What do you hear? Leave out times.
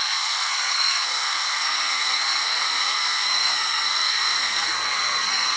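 Steady hiss of steam from a small coal-fired vertical-boiler model steam locomotive standing in steam.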